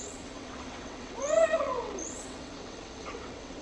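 A bird chirps in short high notes about once a second. About one and a half seconds in, one louder drawn-out call rises and then falls in pitch.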